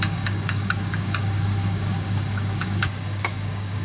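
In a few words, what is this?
induction hob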